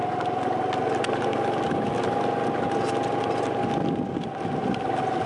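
Motorcycle engine running steadily at low speed alongside a trotting horse cart, with a constant whine over the engine noise that dips briefly about four seconds in. Faint irregular clicks of the horse's hooves on the paved road come through.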